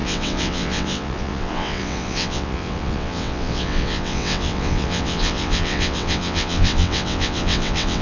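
Fire plow in use: a wooden stick rubbed fast back and forth along a groove in a dry wooden log, a rapid, even run of wood-on-wood scraping strokes. The rubbing builds friction heat to raise an ember for fire.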